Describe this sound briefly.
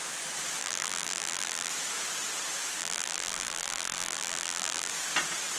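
Steady rushing hiss of moving water.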